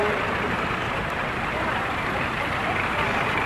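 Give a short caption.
Military vehicles driving past in a street parade, their engines running, over the chatter of a crowd lining the street.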